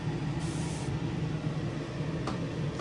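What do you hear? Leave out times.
Airbrush spraying paint in repeated short bursts of hiss, the trigger pressed and released over and over, over the steady hum of a spray booth's exhaust fan.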